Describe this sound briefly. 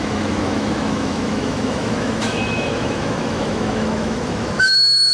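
Steady rumbling background with a hum.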